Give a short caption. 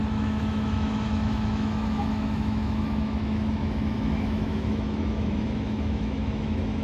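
A steady mechanical hum with a low rumble under it.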